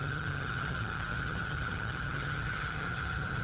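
Rigid inflatable speedboat under way, its engine running steadily with a low drone and a steady high whine, mixed with wind on the microphone.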